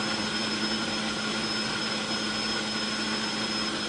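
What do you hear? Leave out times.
Countertop blender motor running as it blends a drink.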